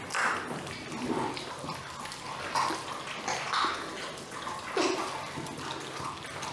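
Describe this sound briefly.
Weimaraner puppies chewing and gnawing on chicken wings: wet, smacking chewing noises, with about four short, louder sounds scattered through.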